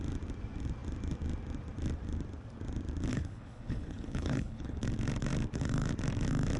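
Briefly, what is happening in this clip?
Low rumble of city street traffic, mixed with irregular wind buffeting and rustling on an action camera's microphone.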